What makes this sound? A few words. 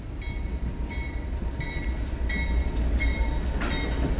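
freight train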